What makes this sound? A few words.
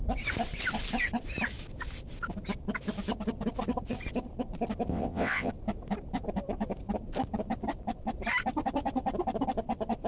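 chicken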